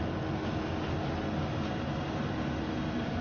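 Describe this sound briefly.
Steady machinery running noise: a continuous mechanical rumble with an even low hum and no changes.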